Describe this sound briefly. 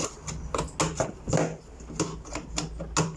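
A screwdriver and small hard parts clicking, tapping and scraping as a gun is worked on by hand: irregular light clicks, with a few sharper knocks.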